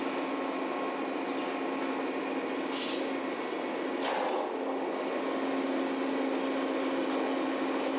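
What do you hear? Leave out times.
Steady drone of drilling-rig machinery on the drill floor, with several sharp metal clanks from pipe handling and tongs at the rotary.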